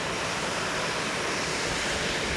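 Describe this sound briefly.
Boeing 737 airliner's turbofan engines running at low taxi power as the jet taxis. The steady rushing jet noise.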